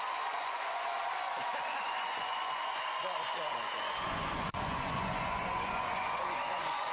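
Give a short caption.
Large theatre audience applauding and cheering in one long, steady ovation, with whoops and shouts over the clapping.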